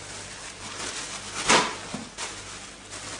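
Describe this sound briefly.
Thin plastic food bag rustling and crinkling as it is handled and opened by hand.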